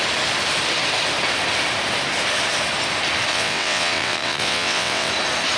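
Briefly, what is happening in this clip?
Covered hopper cars of a freight grain train rolling past on steel wheels, a steady rumble and clatter of wheels on rail.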